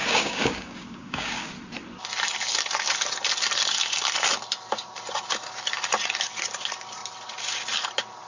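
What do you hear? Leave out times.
Paper gift wrapping and a cardboard box being handled, torn and crumpled by hand, with irregular crinkling, rustling and small knocks.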